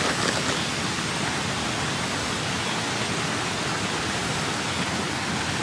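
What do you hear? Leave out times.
Steady rush of a mountain stream's flowing water.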